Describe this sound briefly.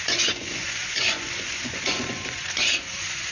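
Fried rice sizzling in a metal wok while a metal spatula stirs and tosses it.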